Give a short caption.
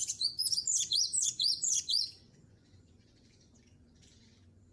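Cinereous tit (gelatik batu / wingko) singing.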